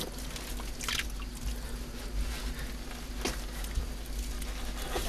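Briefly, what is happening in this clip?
Hands digging through wet mud and soil, squelching and scraping.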